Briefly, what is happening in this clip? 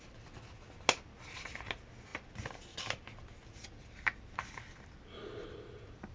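Paper crackling and rustling faintly in short, irregular bursts as it is folded and creased by hand into an origami boat.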